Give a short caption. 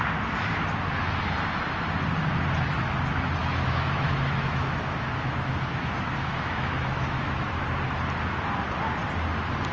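Steady hiss of distant road traffic.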